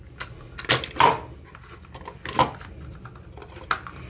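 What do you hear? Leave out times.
Hard plastic clicks and knocks as a razor-trimmer handle and its plastic length guards are pried out of a plastic packaging tray: irregular sharp taps.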